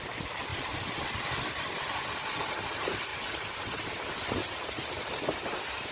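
Steady hiss of heavy rain and tyre spray as a coach and cars drive past on a wet highway, over a low engine drone, with wind rumbling on the microphone.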